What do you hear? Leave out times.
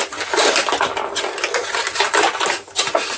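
Irregular clicks, taps and short rustles of small objects being handled close to the microphone, with no steady rhythm.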